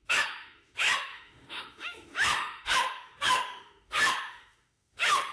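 Australian shepherd puppies barking: a string of about eight sharp, high-pitched barks, roughly one every half second to second, with a couple of softer yips near the middle.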